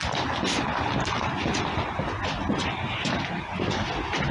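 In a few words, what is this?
footsteps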